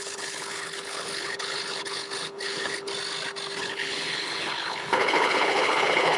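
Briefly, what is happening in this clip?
A wood lathe turning a spalted ash bowl while a gouge cuts the outside and foot.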